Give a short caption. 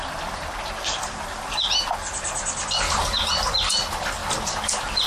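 A small bird chirping repeatedly.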